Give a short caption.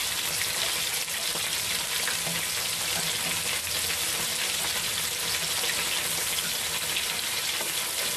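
Chunks of pork sizzling steadily as they fry in oil in a nonstick wok, turned now and then with wooden chopsticks.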